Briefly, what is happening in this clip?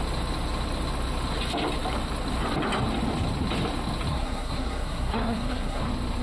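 Heavy diesel engines running steadily: a crawler excavator working its bucket through broken rock next to an idling tipper truck.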